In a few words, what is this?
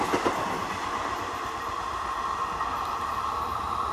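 train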